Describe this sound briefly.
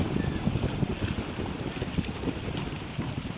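Wind buffeting the microphone in steady gusts, over water lapping and splashing around a small boat under way.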